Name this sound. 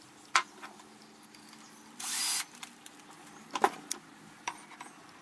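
cordless drill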